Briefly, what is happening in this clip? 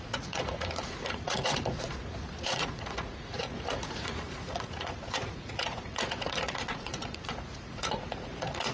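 Irregular small clicks and ticks of plastic as gloved fingers work the protective plastic cap out of an LGA 2011-3 CPU socket.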